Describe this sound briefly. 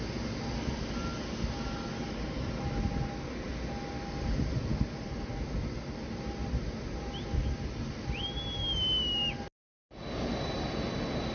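Steady jet noise from a Japan Airlines Boeing 787 on the apron.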